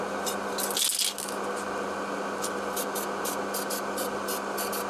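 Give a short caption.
Spray booth extraction fans running with a steady hum.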